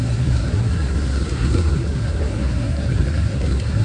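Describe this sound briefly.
Maruti Suzuki Wagon R driving, heard from inside the cabin: a steady low rumble of engine and tyre noise on the road.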